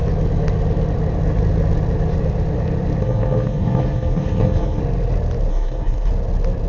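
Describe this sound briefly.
Peterbilt 379 truck's diesel engine running as the truck rolls along, heard from inside the cab.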